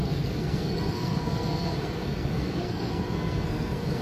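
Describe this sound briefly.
Steady low outdoor rumble.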